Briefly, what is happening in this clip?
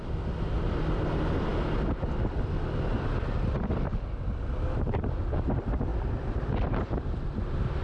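Wind buffeting the microphone on a moving motorbike, over the bike's engine running.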